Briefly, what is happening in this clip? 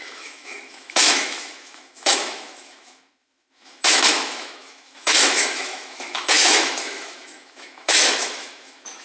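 Everlast 12 oz boxing gloves hitting a hanging heavy bag: a series of sharp punches, some single and some in quick combinations of two or three.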